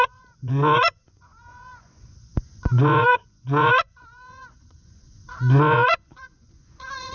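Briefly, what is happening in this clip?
A goose call blown in loud, close honks, mostly in pairs, answered by fainter Canada goose honks from farther off.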